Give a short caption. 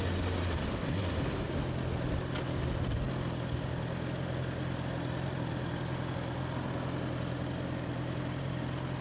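Honda CBR650R's inline-four engine running steadily under the rider, with light wind and road noise.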